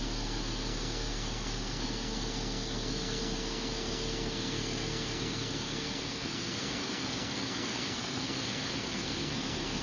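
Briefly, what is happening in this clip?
CNC mill's profile end mill cutting the outside shape of a 416 stainless steel recoil lug in a single pass, under high-pressure flood coolant. The sound is a steady mix of held tones and hissing spray.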